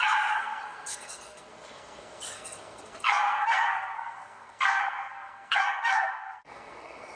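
Small dog barking: four loud, high-pitched barks spread over several seconds, the last two close together.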